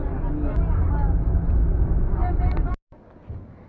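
Steady low rumble of a moving bus's engine and road noise heard inside the passenger cabin. It cuts off abruptly about three seconds in, leaving much quieter open-air sound.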